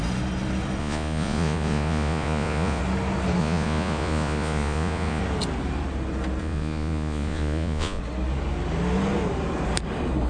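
Sherp amphibious ATV's diesel engine running under load as the vehicle drives onto river ice, its pitch rising and falling with the throttle. Four sharp knocks come through.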